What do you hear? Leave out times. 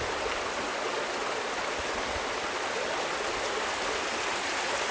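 Steady, toneless rushing hiss, most of it high-pitched.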